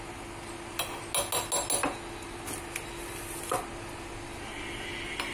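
Metal spoon clinking against a small stainless steel Turkish coffee pot (cezve) while coffee grounds are spooned in: one clink about a second in, then a quick run of about five clinks, and a single one near four seconds.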